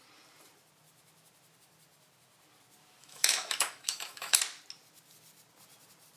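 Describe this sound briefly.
Makeup brushes and plastic eyeshadow compacts handled on a wooden tabletop.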